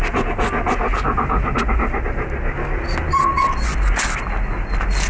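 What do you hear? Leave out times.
German Shepherd panting close to the microphone in quick, even breaths, with scattered clicks and rustles.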